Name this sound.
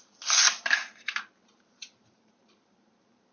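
plastic wrapping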